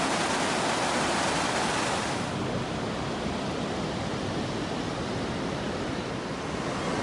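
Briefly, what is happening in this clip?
River water rushing over a low weir, a steady loud rush.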